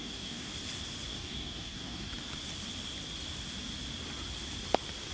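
Insects singing in one steady high-pitched drone over a low rumble, with a single sharp click about four and a half seconds in.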